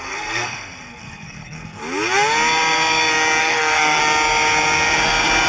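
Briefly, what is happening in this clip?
Snowmobile engine blipped briefly.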